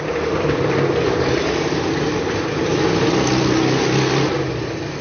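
Motorcycle engine running hard and revving as the bike circles the vertical wooden wall of a Wall of Death drum, the sound enclosed by the drum.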